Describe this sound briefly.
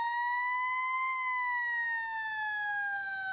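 Fire truck siren wailing.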